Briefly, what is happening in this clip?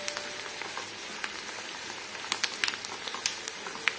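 Sago pearls cooking in pink sugar syrup at a hard boil on high heat, with many irregular pops and crackles of bursting bubbles over a steady hiss.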